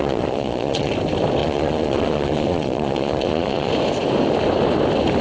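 Wind rushing over a helmet-mounted camera and tyres rolling over a dirt trail as a mountain bike moves along at speed, with scattered small clicks and rattles.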